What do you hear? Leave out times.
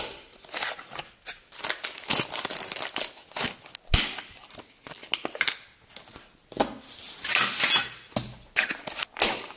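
Plastic wrapping being torn and crinkled off packs of Neoballs magnetic balls and their cardboard boxes handled, in separate bursts of tearing and rustling with sharp clicks between.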